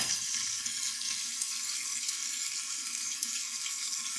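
Chicken pieces sizzling in hot oil inside a lidded pressure cooker: a steady, even hiss.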